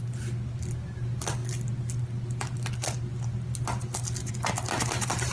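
Small cardboard mystery-figure box being pried and torn open by hand: scattered clicks and small rips, coming faster and denser near the end.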